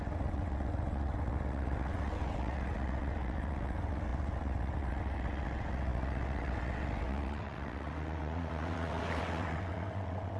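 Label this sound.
car exhaust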